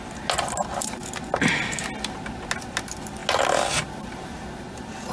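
Black onyx and gold-tone metal earring handled and set down on a tabletop: a few light clicks, a louder clattering clink about three seconds in, and a single sharp knock near the end.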